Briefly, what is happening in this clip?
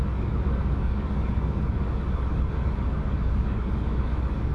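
Pickup truck's engine and tyres heard from inside the cab while driving: a steady low drone with no sudden changes.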